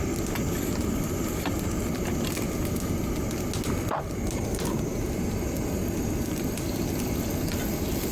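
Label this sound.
camp stove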